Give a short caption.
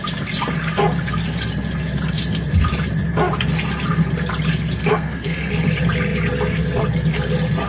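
Tap running into a bathroom sink while water is splashed onto the face to rinse off facial soap, with scattered splashes.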